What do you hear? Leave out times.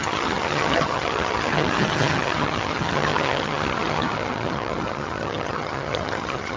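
Water rushing through a shallow, rocky river riffle around a kayak.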